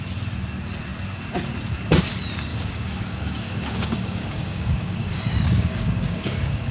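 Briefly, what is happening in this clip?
Outdoor background noise.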